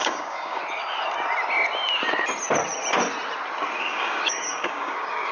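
Outdoor ambience: a steady hiss with faint, short high chirps, broken by a few sharp knocks, the loudest two close together a little after two and a half seconds in.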